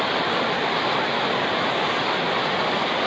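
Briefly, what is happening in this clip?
Water rushing over rock slabs in shallow cascades and rapids: a steady, even rush of white water.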